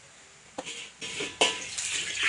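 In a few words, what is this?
wok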